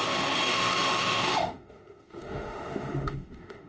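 Black+Decker cordless drill running at a steady speed, boring a hole into the edge of a plywood drawer box, then winding down with falling pitch after about a second and a half. A sharp thump near the end.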